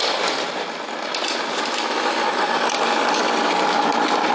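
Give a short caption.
Toy electric train running on metal track.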